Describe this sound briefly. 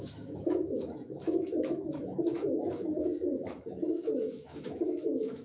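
A flock of domestic pigeons cooing, many calls overlapping and repeating.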